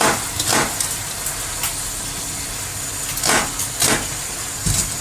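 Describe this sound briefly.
Kitchen knife slicing a red onion on a plastic cutting board, each cut ending in a sharp knock of the blade on the board. About six cuts.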